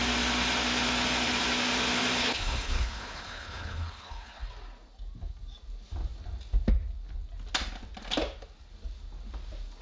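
Ninja countertop blender running at full speed, puréeing hot tomato soup in its plastic pitcher, then switched off about two and a half seconds in and spinning down. A few sharp clicks and knocks follow near the end as the pitcher lid is unlatched and lifted off.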